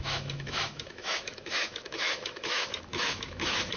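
Hand trigger spray bottle misting water onto model railway ballast: a quick run of short hisses, several a second, one with each squeeze of the trigger.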